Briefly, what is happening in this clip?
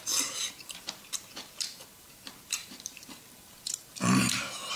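A person eating with chopsticks from a plastic self-heating hotpot tray: chewing and mouth noises in irregular spurts, chopsticks clicking on the tray, and a few short hums between mouthfuls.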